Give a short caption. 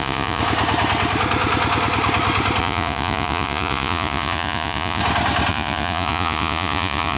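Single-cylinder diesel engine of an RT 140 Plus hand tractor running steadily, with an even, rapid firing beat.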